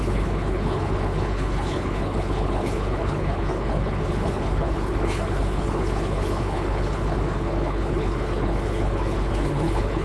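A cruise boat's engine running steadily underway, a low even hum under a constant wash of noise.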